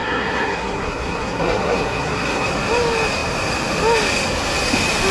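Zip-line trolley pulley running along the steel cable: a steady rolling hiss with a faint high whine, growing louder as the rider nears. A few short calls sound over it in the first half.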